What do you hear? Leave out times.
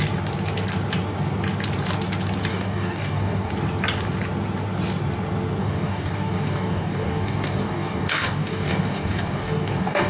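Kitchen-worktop clatter: plastic food containers and a plate being moved and set down, with scattered knocks and clinks and plastic packaging handled.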